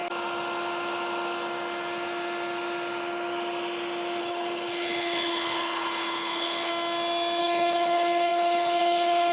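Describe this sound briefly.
Table-mounted router spinning a Whiteside rail-and-stile bit at a steady high whine while two rails are fed through for the profile cut.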